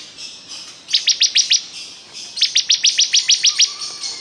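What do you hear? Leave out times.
A caged bar-winged prinia (ciblek kristal) singing continuously.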